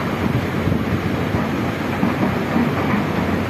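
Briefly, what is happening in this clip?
Steady rush of a fast, muddy river mixed with the low running of crawler excavators working in the riverbed.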